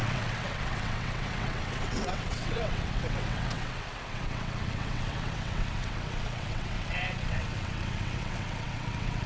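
2017 Toyota Tacoma's engine idling steadily as the truck crawls along in four-low first gear on 5.29 gears.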